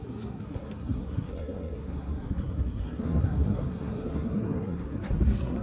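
Outdoor background rumble, uneven and low-pitched, with one short tone that slides slightly downward about one and a half seconds in.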